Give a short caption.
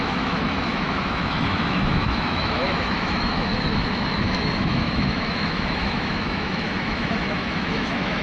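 Outdoor street ambience of a crowd talking among cars.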